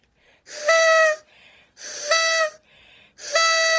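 Paper party blower blown three times, each blast a steady reedy tone just under a second long that dips in pitch as it ends, with quick breaths between blasts.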